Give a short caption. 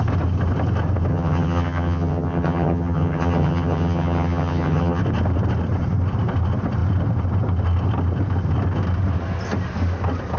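Gerstlauer roller coaster car running along its steel track, heard from a camera mounted on the car: a steady low rumble from the wheels under a rough rushing noise.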